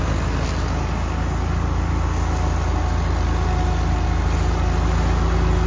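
Gas string trimmer running steadily at working speed, its line cutting through thick grass.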